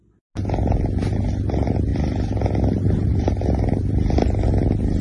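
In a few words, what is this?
cat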